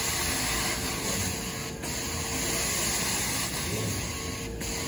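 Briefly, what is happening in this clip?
Carpet-cleaning hot-water extraction wand working over carpet.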